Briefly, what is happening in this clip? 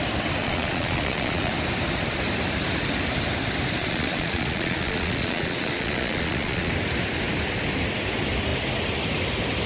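Steady rushing of a waterfall about 100 metres high.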